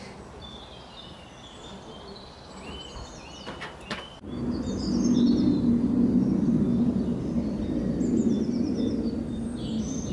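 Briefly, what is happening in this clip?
Garden birds chirping and calling on and off.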